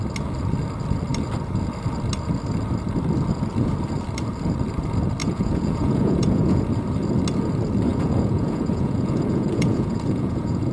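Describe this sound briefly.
Wind buffeting a handlebar-mounted GoPro Hero 2 on a moving road bicycle, mixed with tyre and road rumble and small rattles over bumps.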